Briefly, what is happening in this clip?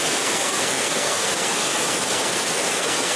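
Waterfall pouring over rocks: a steady, even rush of falling water.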